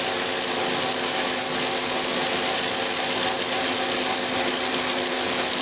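Snack puff extruder running steadily: its belt-driven electric motor and screw give an even, constant machine whine with several steady tones and a strong high hiss over it.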